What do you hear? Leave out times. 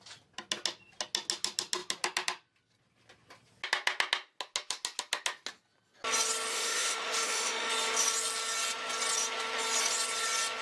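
Short bursts of rapid clicking.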